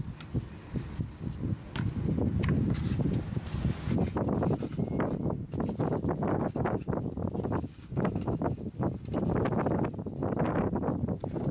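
Hands working potting soil and thin clear plastic cups close to the microphone: irregular rustling, crinkling and scraping, busier from about three and a half seconds in.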